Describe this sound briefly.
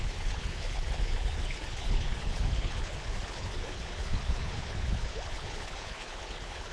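Small waterfall spout trickling into a garden koi pond, with strong wind gusting against the microphone as an uneven low rumble.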